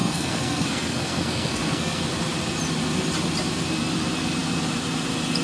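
An engine or motor running steadily: a low, unbroken drone.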